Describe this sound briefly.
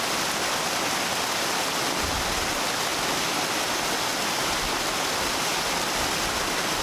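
Water tumbling steadily down a stacked-boulder garden waterfall and splashing into the pool at its foot: a constant, unchanging rush.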